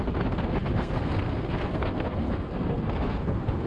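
Wind buffeting a microphone held out of a moving passenger train, over the steady rumble of the carriage running along the track.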